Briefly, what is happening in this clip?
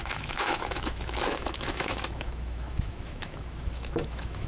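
Foil trading-card pack wrappers crinkling and tearing as they are ripped open by hand, in irregular bursts of rustling.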